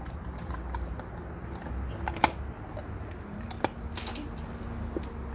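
A dog chewing a raw deer leg: irregular clicks and crunches of teeth on bone and hide, with one sharper crack about two and a half seconds in.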